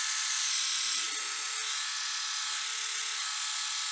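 Philips YS521 rotary electric shaver running steadily with an even motor hum, powered by freshly soldered-in cheap replacement rechargeable batteries. It is holding its charge, with no sign of the flat-battery fault.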